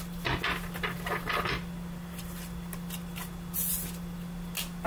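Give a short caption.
A deck of tarot cards shuffled by hand.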